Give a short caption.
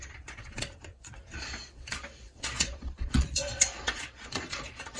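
Hands handling a replacement refrigerator compressor and its wiring.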